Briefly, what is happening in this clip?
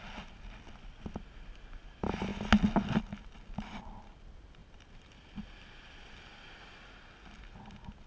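Wind on the microphone and waves lapping at the shore, with a handful of sharp knocks and scrapes from a small action camera handled close to the sand.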